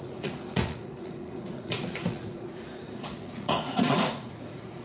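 Kitchen clatter of dishes and utensils being handled: a few light knocks, with a louder clatter about four seconds in.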